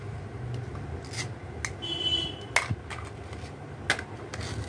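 Hard plastic toy fruit pieces being handled and set down: a few light clacks and knocks, with a short squeaky rub of plastic on plastic about two seconds in.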